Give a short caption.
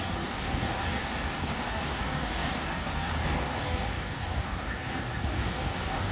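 Fire engine's diesel engine idling with a steady low rumble.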